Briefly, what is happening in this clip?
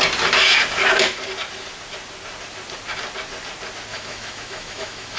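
Gloved hands handling a car horn and its wiring.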